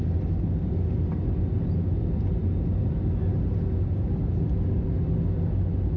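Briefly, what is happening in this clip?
Steady drone inside the cabin of an Airbus A320 in flight: engine and airflow noise with a few constant hum tones, unchanging throughout.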